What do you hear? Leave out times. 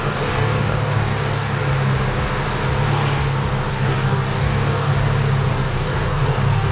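Machinery running steadily: an even low hum with a faint, steady higher tone above it.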